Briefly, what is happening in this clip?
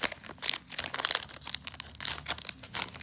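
Foil wrapper of a Pokémon Sun & Moon Crimson Invasion booster pack being torn open and crinkled in the hands.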